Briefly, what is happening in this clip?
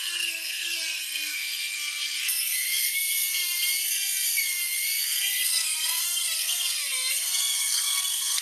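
Dremel rotary tool with a thin abrasive cut-off wheel spinning at high speed and cutting into a metal bolt, a high-pitched whine that wavers and sags in pitch as the wheel bites under load.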